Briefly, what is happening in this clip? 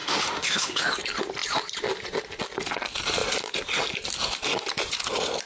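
Close-up crunching and chewing of matcha-powdered ice, a dense crackle of many small crunches with no pause, broken by a metal spoon scraping ice in a plastic tub.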